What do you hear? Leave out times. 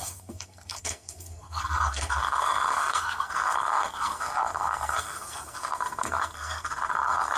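Boston terrier chewing and gnawing a small black rubber ball toy, teeth scraping and rubbing on the rubber.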